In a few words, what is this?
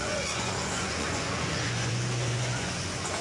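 engine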